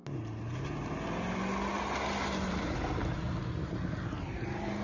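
A car engine accelerating away, its revs climbing over the first second or so and then holding steady.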